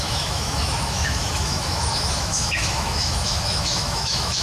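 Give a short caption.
Outdoor wildlife ambience: insects shrill steadily at a high pitch.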